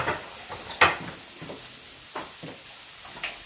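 Kitchen utensils knocking and clinking against cookware as the sole fillets are handled with spatulas: a few separate sharp knocks, the loudest about a second in.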